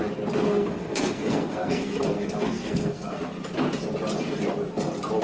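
Plastic toddler push-walker toy rolling over a hardwood floor, its wheels and parts rattling and clattering, with a few sharp clicks now and then.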